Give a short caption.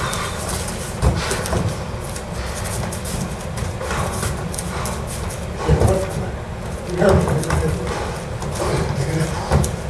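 Light bare-knuckle sparring and clinch work on foam mats: irregular, sharp slaps and thuds of strikes, hand-fighting and bare feet on the mats, with the fighters' breathing.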